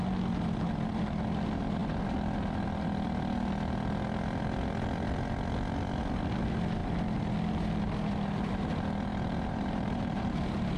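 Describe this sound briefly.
Onboard sound of a winged dirt-track racing car's engine running hard at speed, loud and continuous.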